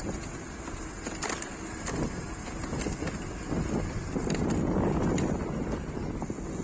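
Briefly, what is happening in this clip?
Riding noise from an electric bike on concrete paving.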